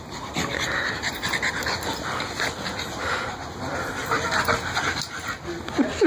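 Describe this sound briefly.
Two dogs play-wrestling, panting and scuffling.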